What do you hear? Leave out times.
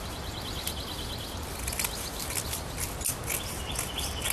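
Scissors snipping through cement-soaked cloth.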